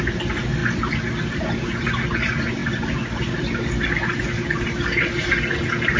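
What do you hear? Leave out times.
Saltwater reef aquarium's circulating water trickling and dripping in many faint little splashes, over a steady low hum.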